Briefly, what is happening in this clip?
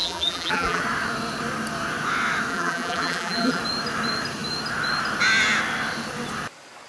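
Birds calling outdoors: repeated harsh, cawing calls with higher chirps and a short run of repeated high notes.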